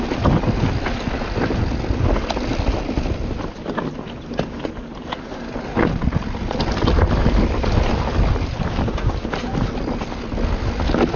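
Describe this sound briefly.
Mountain bike being ridden along a trail.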